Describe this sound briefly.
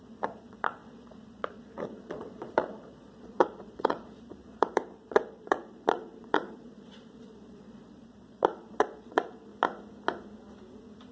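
Bubbles of an orange silicone pop-it fidget toy being pushed in one after another by a finger, each giving a short sharp pop.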